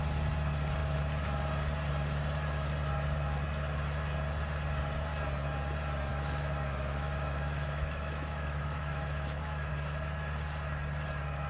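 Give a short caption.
Diesel tractor engine running steadily under load.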